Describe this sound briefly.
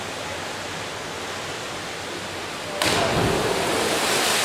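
Steady hiss of pool-hall ambience.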